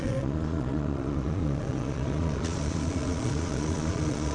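Steady low hum of shoe-factory machinery, with a high hiss joining about two and a half seconds in.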